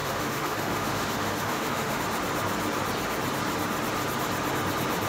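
Purple crayon rubbing back and forth on paper, faint and steady, as an area of a drawing is coloured in.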